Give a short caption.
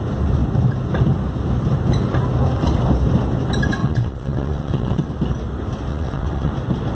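Interior running noise of an AREX 1000 series electric express train at speed: a steady low rumble of wheels on rail and car-body noise, heard sped up fourfold.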